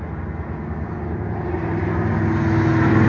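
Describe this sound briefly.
A motor vehicle passing by.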